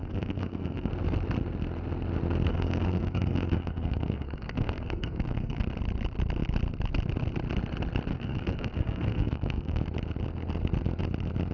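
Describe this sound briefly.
Briggs & Stratton LO206 single-cylinder four-stroke kart engine running under race load, heard onboard, its note rising and falling again and again as the driver goes on and off the throttle through the corners.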